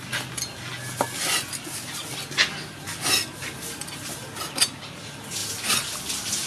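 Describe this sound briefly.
Steel cleaver cutting and scraping through a raw stingray on a wooden chopping block, giving irregular sharp knocks and scrapes of the blade against the fish and board.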